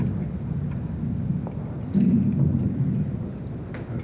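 Microphone handling noise: low rumbling and rustling as a troublesome microphone is adjusted, with a loud thump right at the start and another about two seconds in.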